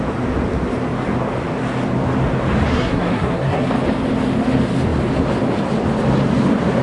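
Twin 350 hp Mercury outboards on a SeaVee 340 center-console running steadily at speed, a low engine drone under the rush of spray and waves off the hull through heavy chop. Wind buffets the microphone.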